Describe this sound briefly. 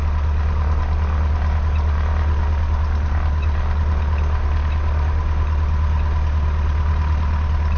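Cessna 150's four-cylinder Continental O-200 engine and propeller running steadily at low ground power, heard from inside the cabin as a loud, even drone.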